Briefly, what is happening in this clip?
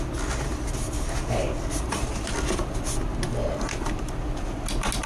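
Hard plastic casing of a small electric blower being handled, giving several bursts of rapid clicking and rattling, with a faint low hum underneath.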